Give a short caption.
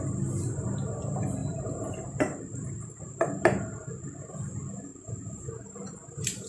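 Wooden spatula stirring moringa pods in a coconut-milk sauce in a nonstick frying pan.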